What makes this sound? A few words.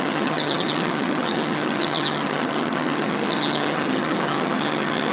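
outdoor ambience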